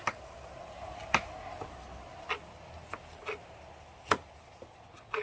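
Kitchen knife slicing a pepper on a wooden cutting board: about eight sharp, irregularly spaced knocks of the blade striking the board.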